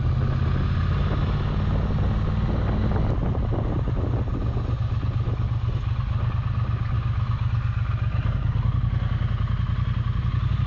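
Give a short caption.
Triumph Speed Twin 900's parallel-twin engine running at low, steady revs, with road and wind noise from the moving motorcycle.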